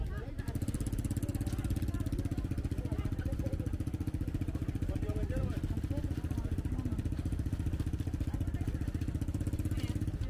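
An engine idling steadily and loudly, setting in about half a second in, with people talking over it.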